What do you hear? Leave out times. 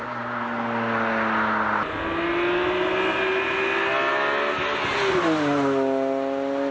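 BMW E46 M3's S54 straight-six with a Top Speed muffler and added resonator, driven past in several flybys. The exhaust note climbs with the revs and drops back, either at a gear change or as the car passes. It has a deep tone with little rasp.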